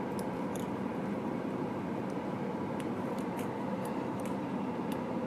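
Steady hiss with light clicks and taps of small plastic Lego pieces being handled and pressed together, about a dozen of them scattered through, several close together past the middle.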